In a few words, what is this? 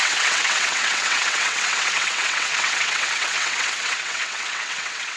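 audience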